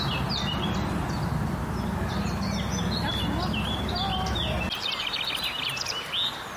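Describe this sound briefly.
Many small birds singing and chirping in the surrounding trees.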